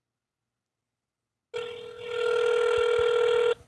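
Telephone ringback tone: one steady ring about two seconds long, starting a little before halfway and cutting off sharply.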